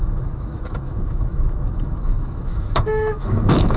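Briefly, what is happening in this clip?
Steady road and engine rumble inside a moving car.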